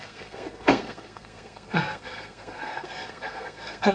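A few short knocks and handling noises, separated by quiet stretches over faint room tone.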